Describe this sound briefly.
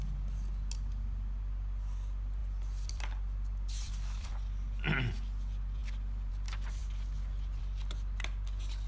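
Sheets of paper being handled on a desk: light rustles and clicks as pages are lifted and moved, over a steady low hum.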